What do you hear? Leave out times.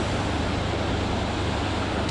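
Fast river rapids rushing and churning, a steady noisy rush with a strong low rumble.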